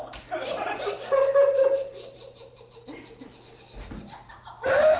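Non-verbal human voices: laughter-like vocal sounds in bursts, with one long held vocal tone about a second in and another loud burst near the end.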